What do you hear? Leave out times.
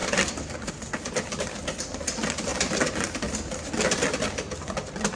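Wire whisk beating egg yolk and brown sugar in a stainless steel bowl set over boiling water, its tines clicking rapidly and steadily against the metal as the sabayon is whisked over a double boiler.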